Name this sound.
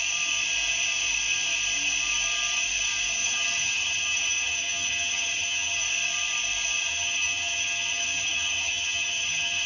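air compressor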